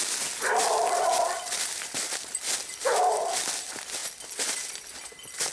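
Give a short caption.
Basset Bleu de Gascogne hounds giving tongue on a hare's scent: about eight drawn-out bays and yelps, unevenly spaced. Throughout there is a steady crackle of twigs and undergrowth.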